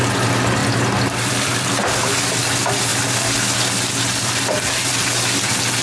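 Ginger, garlic and green chili paste sizzling in hot olive oil with cumin seeds as a wooden spatula stirs it around the pan, with a few light clicks of the spatula. A kitchen exhaust fan hums steadily underneath.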